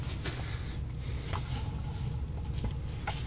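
Steady low hum with a few sharp clicks of camera handling, the loudest about a second in.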